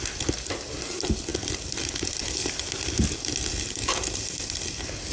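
Sausages sizzling and crackling as they cook, a dense run of small sharp crackles.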